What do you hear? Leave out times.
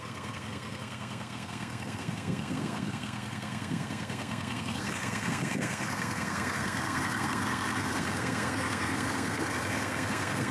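Kawasaki KZ1000P police motorcycle's air-cooled inline-four engine idling steadily.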